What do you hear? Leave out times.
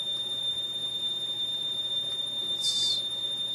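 Continuity tester giving one continuous high-pitched beep, signalling a closed circuit through an output of the heat-pump defrost board under bench test.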